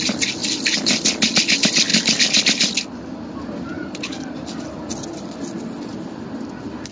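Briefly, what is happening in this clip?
Coloured ice cubes being pounded with a stone mortar and pestle.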